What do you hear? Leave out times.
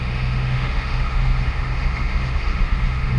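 Yamaha 75 hp four-stroke outboard motor running steadily at a constant speed, with the hiss of churning water from the boat's wake.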